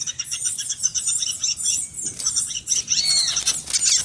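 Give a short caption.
A small caged songbird singing repeated high, rapid twittering phrases.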